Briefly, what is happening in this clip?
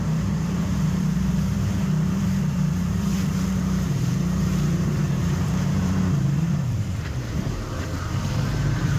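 Watercraft engine running steadily at speed over water, a constant low drone with water noise above it.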